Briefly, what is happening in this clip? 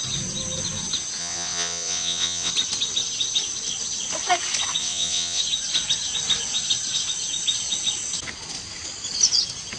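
Insects calling in a steady high-pitched chorus.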